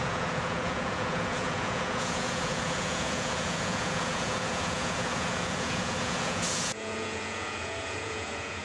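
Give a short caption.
A loaded log truck running steadily on the road, a loud, even rush of diesel engine and tyre noise with a faint steady hum.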